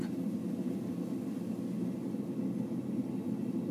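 Homemade blacksmith propane forge burning, its gas burner giving a steady, low-pitched rush.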